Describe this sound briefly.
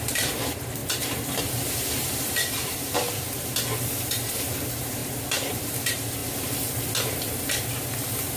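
Long-handled metal spatula scraping and knocking against a large steel wok while food is stir-fried, with a steady sizzle of frying underneath.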